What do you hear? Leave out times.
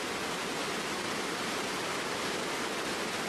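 Water pouring over a river weir.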